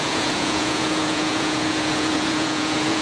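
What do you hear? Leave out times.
Steady, loud rushing noise that does not change, with a faint steady low hum in it.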